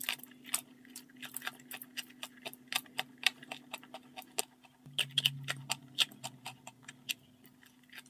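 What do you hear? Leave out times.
Close-miked chewing and wet mouth sounds: many quick, irregular clicks and small crunches, faint overall, over a steady low hum.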